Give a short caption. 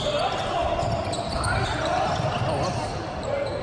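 Basketball bouncing on a hardwood gym floor during play, with shouts and chatter of players and spectators echoing around a large gym.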